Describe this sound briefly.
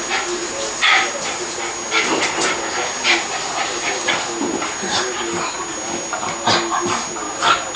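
A Cairn terrier rolling and rubbing itself on a wood floor and rug to dry off after a bath: irregular scrabbling, scratching clicks of claws and fur on the floor, with short dog vocal noises mixed in.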